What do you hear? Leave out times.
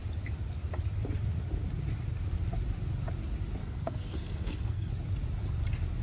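Forest ambience: a steady high insect drone with short chirps repeating at even intervals, over a continuous low rumble.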